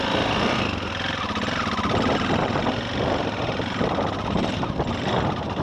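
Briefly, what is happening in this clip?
KTM enduro motorcycle's single-cylinder four-stroke engine running steadily while the bike is ridden over a rocky track, with frequent knocks and rattles from the stones and chassis.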